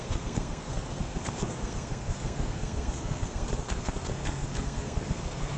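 Paws of two chocolate Labrador retrievers thudding on grass as they gallop around a bush, giving irregular quick thumps throughout. A low steady hum joins for a moment near the end.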